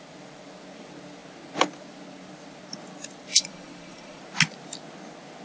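Three sharp, separate clicks of a computer mouse, spread a second or so apart, with a few fainter ticks between them over a faint steady hum.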